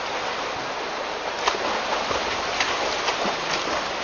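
Water splashing and churning in a swimming pool as swimmers thrash about: a steady rush with several sharper splashes.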